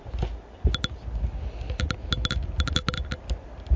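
Light metallic clinking and jingling: a quick run of small sharp clinks, each ringing briefly, over low thumps and rumble of handling.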